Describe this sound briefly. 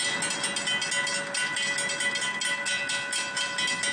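Railroad grade-crossing warning bell ringing in rapid, even strokes while the crossing gates lower for an approaching train.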